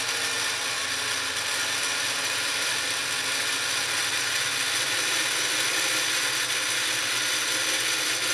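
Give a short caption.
Electric domestic sewing machine running with the foot pedal pressed all the way down, winding the bobbin at full speed while the needle is disengaged by the clutch knob on the handwheel.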